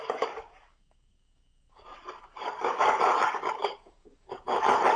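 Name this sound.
blade on wood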